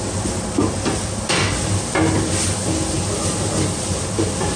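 A wooden spoon stirring food in a large stainless steel stockpot on a gas hob, with a sharp metallic knock about one and a half seconds in and a lighter one just before it. Softer scrapes follow over a faint sizzle of frying.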